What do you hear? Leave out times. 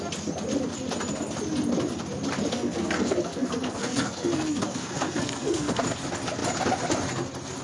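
A flock of domestic fancy pigeons cooing, many overlapping low, wavering coos throughout.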